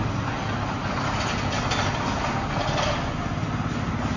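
Street traffic noise with a heavy vehicle's engine running steadily.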